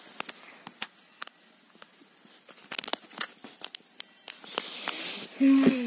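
Light rustling of bedding and scattered clicks of a phone being handled close to the microphone. Near the end comes a breath, then a short hummed vocal groan, held and then dipping slightly in pitch, as the girl stretches in bed.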